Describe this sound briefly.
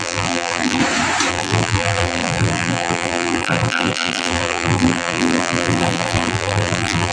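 A steel ladle clinks and knocks against a stainless steel pot and bowl as foam is skimmed off boiling sugar syrup. The sharp clicks come irregularly, some in quick clusters of two or three, over a steady hiss.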